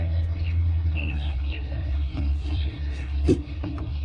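Small birds chirping in the background, a string of short, quick chirps, over a steady low hum. A brief knock comes about three and a half seconds in.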